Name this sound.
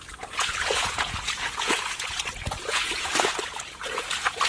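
water splashing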